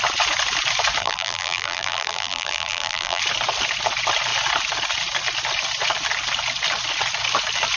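Steady, dense sizzling and crackling of food frying in hot oil.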